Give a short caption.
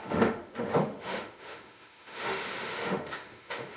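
Wooden tambour door of a rosewood cabinet being slid back and forth in its waxed tracks: an irregular run of sliding rubs and clicks as the slats run along the track, with a few longer slides.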